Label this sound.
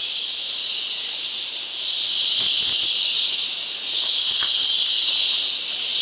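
cicada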